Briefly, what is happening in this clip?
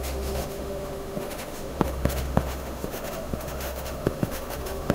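Soft-lead pencil writing on paper: scratchy strokes and small taps of the lead in quick, irregular runs.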